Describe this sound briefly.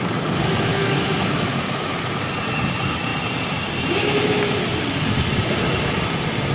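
Motorcycle riding heard through a helmet-mounted camera microphone: steady engine and road noise.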